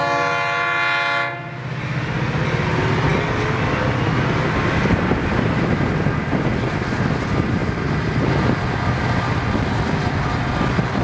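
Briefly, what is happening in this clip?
Diesel freight locomotive's horn blowing four blasts in the grade-crossing pattern, the last three long, short, long, over fast ringing of crossing-signal bells. The rumble of the locomotives and the train grows louder as it closes in and passes.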